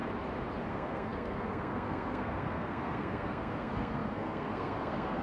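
Steady distant rumble of a CRH6F electric multiple unit train running on the line, with a few faint high chirps now and then.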